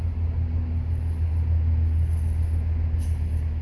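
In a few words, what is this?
straight razor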